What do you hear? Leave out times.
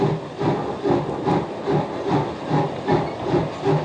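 Large Japanese steam locomotive (JNR C59/C62 class) working a train away from a station.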